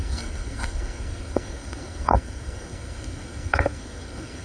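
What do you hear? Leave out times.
A handful of sharp, isolated knocks or taps at irregular intervals.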